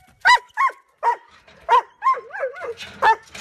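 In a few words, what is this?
dog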